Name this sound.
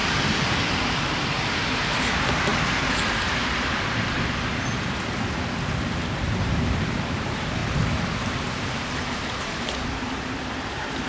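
rain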